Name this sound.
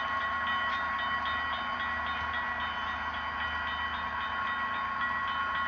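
model train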